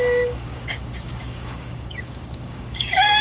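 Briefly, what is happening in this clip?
A woman crying in distress.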